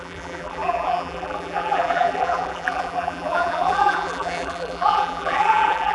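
Several voices shouting and calling out at a football match, with the loudest calls near the end as the attack reaches the goal.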